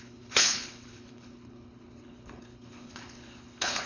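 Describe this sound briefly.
Packing wrap being crumpled and pulled off a new bicycle's handlebars and fork: irregular crinkling and rustling with a few sharp snaps, over a low steady hum.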